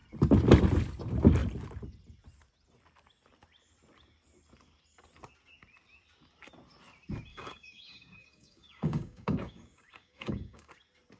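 Kayak hull set down on a concrete boat ramp and scraped along it: a rough scraping for about two seconds near the start. Later come a few separate thuds and footsteps, with faint bird calls behind.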